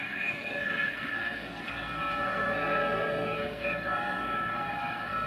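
LDE2100 diesel locomotive's horn sounding one long, steady blast of several tones together, the train not yet in sight.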